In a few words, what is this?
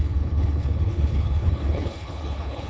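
freight train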